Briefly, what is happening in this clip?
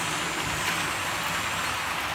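Model steam locomotive and its coaches running along the track: a steady whirr and rolling rattle of motor and wheels on rails, growing a little louder as the train comes nearer.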